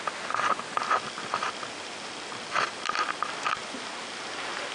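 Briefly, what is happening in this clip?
Scattered small clicks and crackles of a new tablet and its casing being handled.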